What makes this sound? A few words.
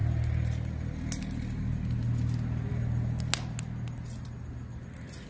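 vehicle engine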